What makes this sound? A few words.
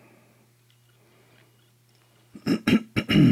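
throat clearing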